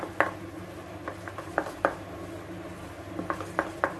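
A steel spoon stirring a thick moong dal and gram flour batter in a steel bowl, giving irregular clicks and scrapes of metal on metal.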